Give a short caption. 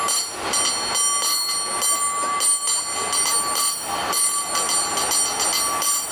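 San Francisco cable car bell rung by its overhead pull cord in fast, shifting rhythms: rapid clapper strikes over a bell that rings on without a break.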